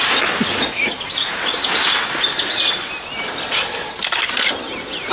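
Birds chirping, short calls one after another, with a quick cluster of sharp clicks about four seconds in.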